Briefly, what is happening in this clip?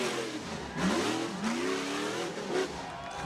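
Rock bouncer buggy engines revving hard in repeated bursts as they climb a rocky ledge, the pitch rising and falling again and again, with many sharp knocks along the way.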